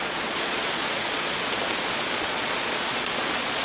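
Steady rushing of a mountain river, with one light click a little over three seconds in.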